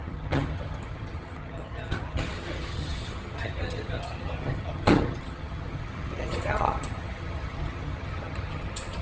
Pingtung Station, Taiwan - Taxi seating area
Outside the station, Taxi seating area
Pingtung County, Taiwan, 4 September 2014